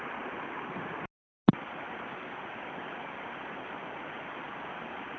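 Steady rain falling, an even hiss. About a second in it drops out for a moment and comes back with a sharp click where the recording cuts.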